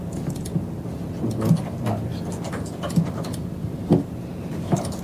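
Office room tone: a steady low hum with a few scattered soft clicks and knocks.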